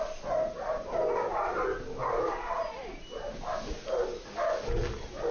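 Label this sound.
dog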